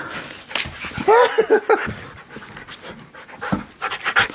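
Young Siberian husky panting, with a quick run of short, high, wavering whines about a second in.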